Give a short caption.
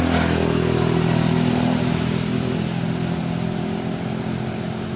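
A motor vehicle's engine passing by.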